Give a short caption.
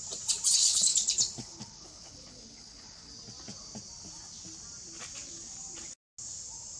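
Steady high-pitched outdoor insect chorus.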